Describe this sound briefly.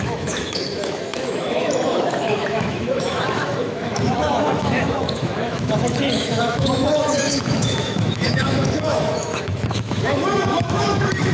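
Basketball game on a hardwood gym floor: the ball bouncing and players' voices calling out, echoing in a large hall.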